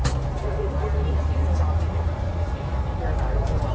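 Lower-deck cabin noise of an Alexander Dennis Enviro500EV battery-electric double-decker bus on the move: a steady low rumble, with a single sharp click about a quarter of a second in.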